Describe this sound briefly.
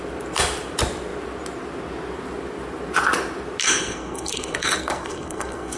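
Slime being squished and pressed by hand, giving scattered sharp sticky pops and crackles in small clusters, with quiet gaps between.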